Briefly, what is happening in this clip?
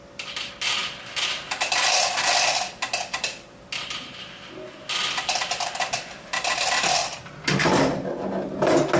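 Metal BBs poured from a jar into a plastic funnel, rattling down through tubing in four long pours.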